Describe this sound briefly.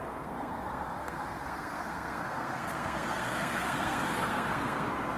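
Road traffic on a dual carriageway: cars, vans and lorries passing one after another, the tyre and engine noise swelling and fading as each goes by.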